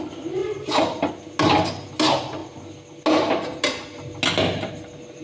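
Metal spatula knocking and scraping against a steel cooking pan as food is stirred: a run of irregular clanks with a short metallic ring, fading away near the end.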